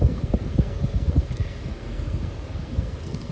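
Low rumble inside a vehicle's cab as it rolls slowly over rough ground, with a steady hum and irregular soft thumps.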